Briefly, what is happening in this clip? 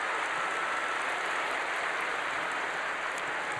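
Large theatre audience applauding steadily.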